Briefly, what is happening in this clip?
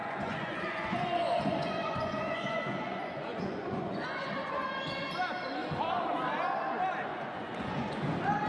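A basketball bouncing on a hardwood gym floor, with many short knocks, among the steady talk and calls of players and spectators, echoing in the hall.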